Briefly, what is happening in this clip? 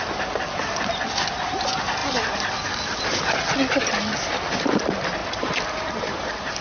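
Siberian huskies whining and yipping while out on their leads, with faint voices in the background.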